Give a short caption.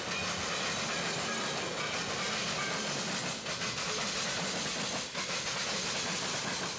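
Freight train's tank cars and boxcars rolling past on steel wheels: a steady, loud noise of wheels on rail.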